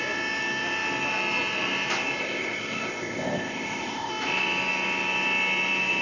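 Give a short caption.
CNC milling machine spindle running with an end mill cutting a metal part held on a fourth-axis rotary chuck.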